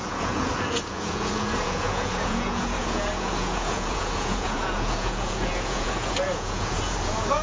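Fishing boat's engine running with a steady low hum under the wash of wind and water as the boat moves; the hum comes up about a second in and then holds steady.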